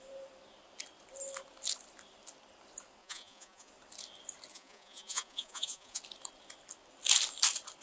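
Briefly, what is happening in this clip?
Crows pecking at a pile of food on gravel close to the microphone: irregular sharp clicks and crunches of beaks striking the food and stones.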